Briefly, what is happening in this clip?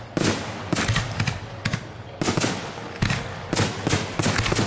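Fireworks display.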